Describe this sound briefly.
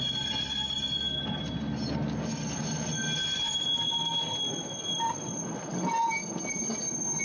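Vintage electric trams running on the rails, their steel wheels squealing on tight curves over a low rumble.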